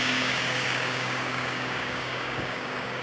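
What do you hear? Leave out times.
Cars driving through shallow floodwater on a road, tyres sending water swishing up in two swells, with a low engine hum underneath.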